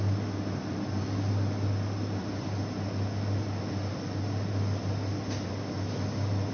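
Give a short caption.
Steady low machine hum with an even hiss, unchanging throughout.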